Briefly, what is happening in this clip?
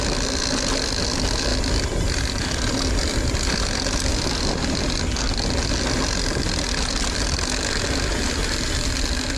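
Ibis Ripmo mountain bike riding fast down a bike-park trail: a steady rush of wind on the microphone with tyre noise on dirt.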